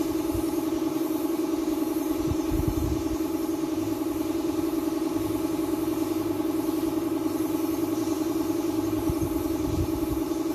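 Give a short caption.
Air compressor running steadily, a constant machine hum, feeding a paint spray gun.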